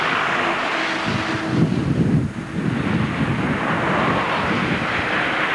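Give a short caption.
Gusty wind buffeting an outdoor camcorder microphone, a rushing noise that keeps swelling and dipping.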